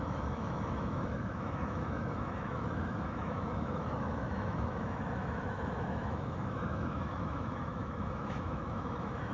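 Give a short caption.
Handheld gas torch burning at full blast, a loud steady roaring hiss as its flame sears a butter-topped ribeye.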